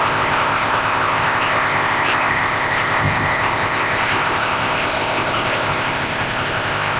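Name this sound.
truck engine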